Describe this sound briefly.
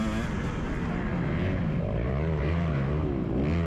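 2017 KTM 250 EXC two-stroke enduro bike engine at racing speed, close to the camera.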